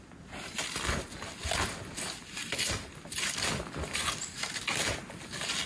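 Footsteps crunching through deep snow, an irregular run of faint crunches with a few louder ones about two, three and five seconds in.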